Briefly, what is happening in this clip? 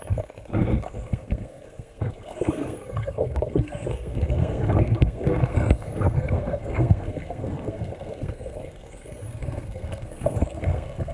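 Underwater sound of a pod of spinner dolphins whistling: many short, high-pitched rising whistles, one after another, over a louder uneven low rumble of water noise.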